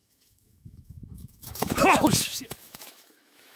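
A Malinois's paws on grass as it runs in toward the handler, starting about half a second in, with a loud vocal call about halfway through.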